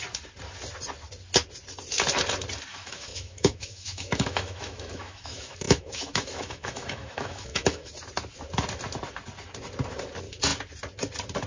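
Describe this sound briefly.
Dyed gym chalk blocks being crushed and crumbled by hand: irregular dry crunches and sharp cracks as the blocks break, with a soft powdery crumbling between them.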